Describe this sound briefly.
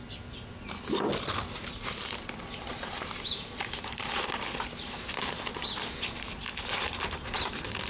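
Thin plastic bag and protective film crinkling as a router is unwrapped by hand.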